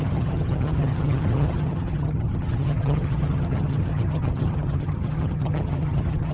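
A power catamaran running at speed: a steady, loud low rumble of wind buffeting the microphone over the churning wake and the drone of its outboard engines.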